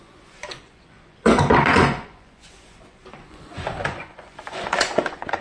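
A plastic box fan being handled and set down on a plastic sheet, giving knocks and rattles. The loudest clatter comes about one and a half seconds in, with smaller knocks around four and five seconds.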